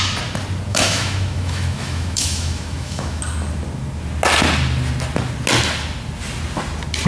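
A series of about five sharp smacks of a softball being hit off a bat and caught in a leather glove during infield fielding drills, each echoing in a large indoor hall, over a steady low hum.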